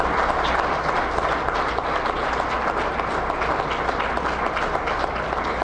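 Audience applauding steadily, a dense patter of hand claps.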